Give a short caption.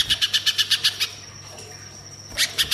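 Little spiderhunter (pijantung pisang) singing in bursts of rapid, evenly spaced sharp chipping notes.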